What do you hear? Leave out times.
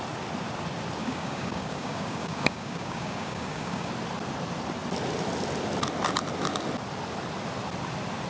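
Mountain stream rushing steadily over rocks.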